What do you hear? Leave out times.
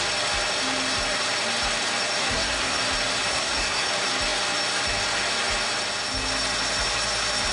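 Metal lathe running and turning a steel workpiece supported by a live center, a steady machine sound with several held tones.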